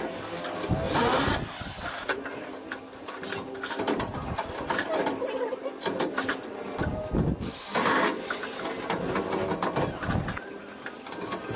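Spandrel ceiling panels being pushed into place and fastened overhead: irregular knocks, clicks and rattles of the panels, with a power drill running in stretches in the middle, boring holes for blind rivets.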